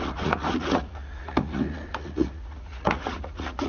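Brown paper bag crinkling and rustling as it is pressed and smoothed down over the oil pump's top face. A few sharp taps from a ball-peen hammer marking the gasket outline on the paper.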